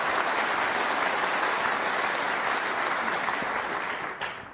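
Snooker audience applauding a brilliant shot, a steady round of clapping that dies away near the end.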